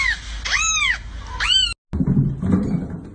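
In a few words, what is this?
cat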